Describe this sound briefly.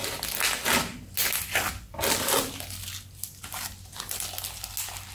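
Crunchy purple slime with small beads mixed in, stretched, folded and squeezed by hand, crackling and popping in irregular bursts.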